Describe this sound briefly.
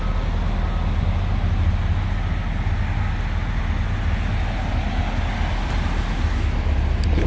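A car engine idling steadily, a low even hum with no change in speed.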